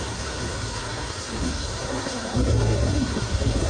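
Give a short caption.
Steady rain, a continuous hiss, with a few louder low swells that come and go.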